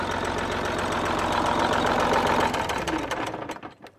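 Old semi truck's diesel engine idling steadily, then running down and stopping about three seconds in.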